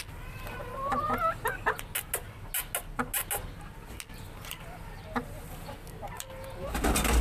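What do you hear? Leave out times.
Aseel gamefowl clucking softly in short calls, with many sharp clicks among them.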